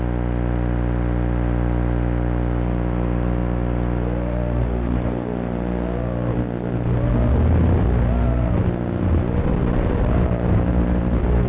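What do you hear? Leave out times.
FPV quadcopter's brushless motors and propellers. They hum steadily while the drone sits on the grass.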